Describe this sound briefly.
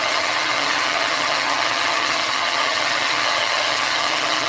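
Hair dryer running steadily at a constant motor speed, blowing air along the tube, with its intake partly choked by hand to set the airflow. A steady hum sits under the blowing, and a faint high whistle comes and goes.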